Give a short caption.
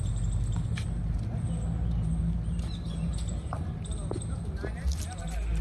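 Open-air ambience of a street cricket game: a steady low rumble on the microphone, a few sharp knocks.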